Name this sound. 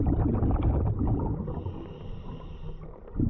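scuba regulator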